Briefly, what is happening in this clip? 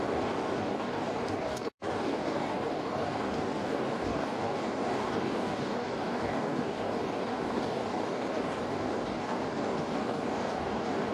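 Class 33 diesel locomotive's Sulzer eight-cylinder engine running steadily, heard close up from the side of the loco.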